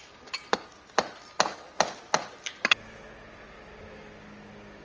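Concrete paving blocks clacking against one another as they are set by hand, about eight sharp knocks over three seconds. The knocks stop abruptly and a steady low hum remains.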